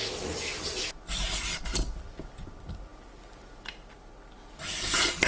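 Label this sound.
kitchen tap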